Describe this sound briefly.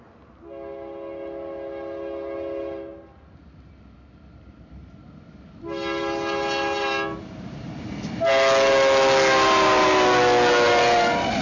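Air horn of a BNSF freight train's lead locomotive, a GE Dash-9C44-9W, sounding three blasts of several tones at once.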